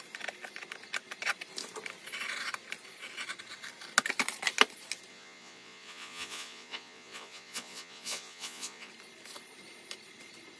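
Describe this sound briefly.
Utility knife blade cutting and scoring thin white cardboard, giving irregular scratchy clicks and scrapes as the blade is worked along a marked outline.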